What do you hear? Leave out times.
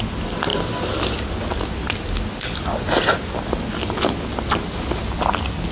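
Close-miked eating sounds: chewing mouthfuls of noodles, with many short, sharp mouth clicks and smacks, a few of them much louder than the rest.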